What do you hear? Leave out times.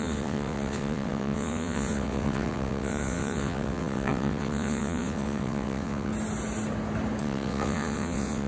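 Firefighter breathing on a Scott SCBA.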